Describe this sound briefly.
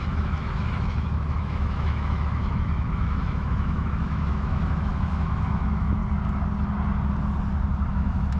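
Boat motor running steadily at speed, with a rush of water and wind under it.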